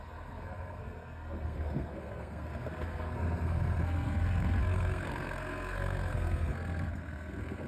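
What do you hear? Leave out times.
Telescopic handler's diesel engine running as the machine drives and turns, its note rising and falling with the throttle.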